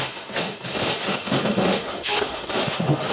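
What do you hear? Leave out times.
Cardboard shipping box being opened, its packing tape cut and its flaps pulled back: a run of irregular scrapes and crackles.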